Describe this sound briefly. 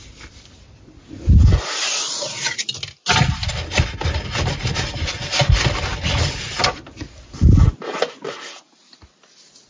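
Handling sounds of crochet work: yarn and a crochet hook rubbing and rustling in the hands.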